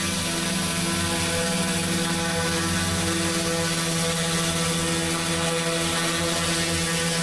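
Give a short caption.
Small electric RC helicopter in flight: a steady whirring whine from its motors and spinning rotors, wavering slightly in level.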